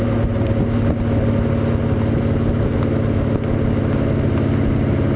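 Exhaust of a 2001 Camaro Z28's 5.7-litre LS1 V8 with 3-inch cutouts, heard right at the tailpipe. It runs loud at a steady engine speed while the car travels at speed, a rough, even drone with no rise or fall in pitch.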